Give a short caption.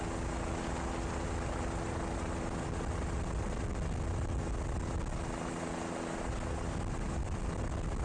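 Steady drone of an aircraft engine heard from on board: a constant hum of several even tones over a broad rushing noise.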